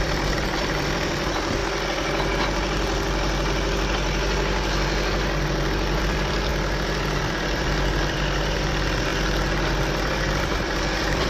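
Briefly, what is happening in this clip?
Massey Ferguson tractor's diesel engine running steadily while it works the hop-harvesting frame, a steady low drone with mechanical clatter above it.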